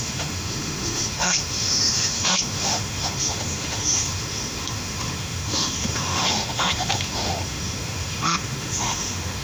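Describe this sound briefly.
Domestic geese honking now and then: short calls scattered through.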